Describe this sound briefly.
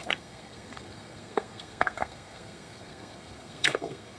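Rocks knocking against one another as stones are set in place by hand.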